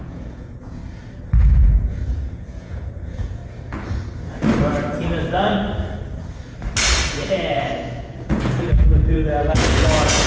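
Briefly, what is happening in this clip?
Kettlebells, a barbell and bodies hitting a rubber gym floor during burpee deadlifts: a run of thuds at uneven intervals.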